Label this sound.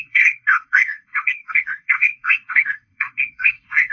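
bulbul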